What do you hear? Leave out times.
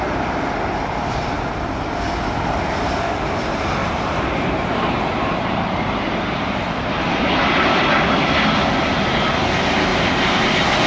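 Airbus A350-1000 on final approach, its Rolls-Royce Trent XWB jet engines roaring steadily and growing louder as it nears.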